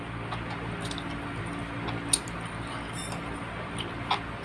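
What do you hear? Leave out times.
A person eating chicken and rice by hand: soft chewing and mouth sounds with a few sharp clicks.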